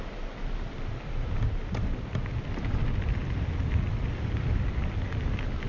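Wind buffeting a moving camera's microphone: a steady low rumble, with a few sharp clicks about two seconds in.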